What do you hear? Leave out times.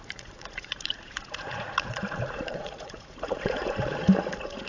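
Underwater sound picked up by a camera in a waterproof housing: a faint steady crackle with water gurgling and sloshing around the housing, swelling up several times.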